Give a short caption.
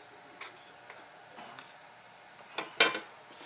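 A steel spoon clinking and scraping against a ceramic bowl while roasted potatoes are tossed with garlic and herbs.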